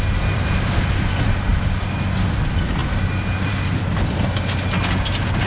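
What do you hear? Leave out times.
Ford 8730 tractor's six-cylinder turbo diesel engine running steadily under load while pulling a Hesston big baler.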